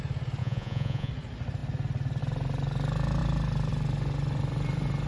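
Motorcycle engine of a Philippine tricycle (motorcycle with sidecar) running under way, a steady throb that gets louder about two seconds in.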